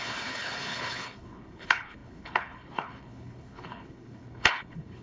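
A knife cutting strawberries on a wooden cutting board: five sharp knocks of the blade hitting the board, the last the loudest. Before them a steady rushing hiss stops abruptly about a second in.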